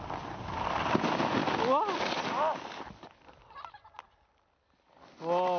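A snowboard rushing through deep powder snow, ending as the rider goes down into the snow about one and a half seconds in, with two short yelps. After a brief lull, a person lets out a drawn-out cry near the end.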